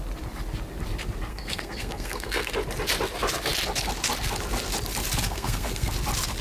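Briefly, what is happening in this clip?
A dog panting as it runs, in quick rough breaths with some rustling.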